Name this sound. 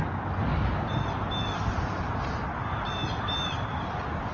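bird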